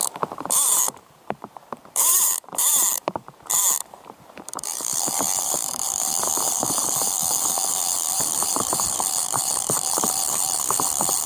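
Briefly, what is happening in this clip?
Fly reel's click-and-pawl ratchet buzzing in bursts as line runs through it while a hooked Atlantic salmon is played.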